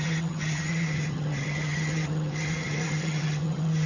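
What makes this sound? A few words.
spray paint can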